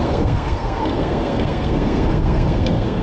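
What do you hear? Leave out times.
Road traffic noise with a steady low rumble, heard while cycling along a city street.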